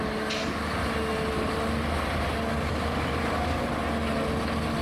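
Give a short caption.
Cat 330D crawler excavator's diesel engine running under hydraulic load while it digs and loads a tipper truck, its note rising and falling with the work. A few sharp knocks stand out over it.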